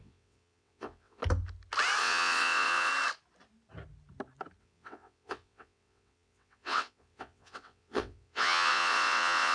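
Cordless drill-driver running twice, about a second and a half each time, as it drives the screws of a Stihl SH86C shredder vac's intake grille; each run's motor whine rises quickly and then holds steady. Short clicks and knocks of handling come between the runs.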